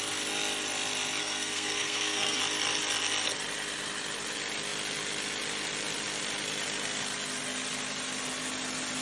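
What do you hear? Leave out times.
A power tool motor runs steadily.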